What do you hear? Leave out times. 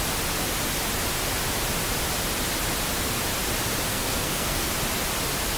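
Steady, unchanging pink noise: an even hiss spread across all pitches, with no tones, clicks or breaks.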